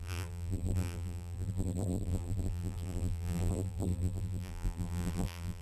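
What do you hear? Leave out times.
Chevy 4x4 pickup's engine running as the truck works on a steep sand hill, heard as a low rumble from a distance.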